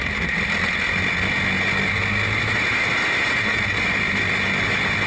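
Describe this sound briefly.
Champ kart's small engine running hard from onboard, a steady high-pitched whine over an engine note that rises and falls as the kart speeds up and slows through the corners.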